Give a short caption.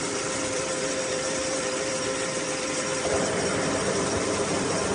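Blanchard No. 11 rotary surface grinder running, with a steady motor hum and hiss and a few light clicks.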